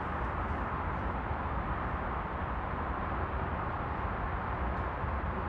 Soundscapes > Urban
Urban City Ambience (Highway, Plane overhead)
cars driving past a nearby highway, a plane flies overhead to a major airport.
cars, city, field-recording, highway, road, street, traffic